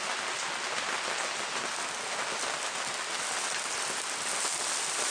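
Lamb skewers and flat slices of food sizzling on a wire grill over charcoal: a steady crackling hiss with small pops.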